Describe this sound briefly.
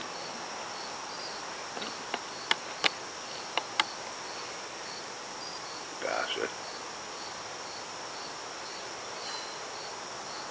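Insects chirping steadily.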